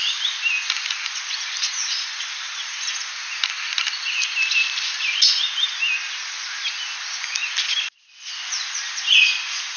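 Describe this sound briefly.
Several songbirds singing and calling over one another, short chirps and quick trilled phrases, over a steady background hiss.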